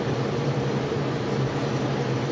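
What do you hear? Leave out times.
Steady low mechanical hum of a running machine, holding the same pitch throughout.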